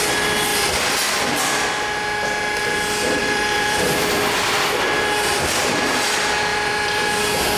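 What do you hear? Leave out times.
Thalmann ZR long folder, a sheet-metal folding machine, at work. A steady hum runs throughout.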